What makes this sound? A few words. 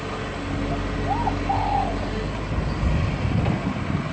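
excavator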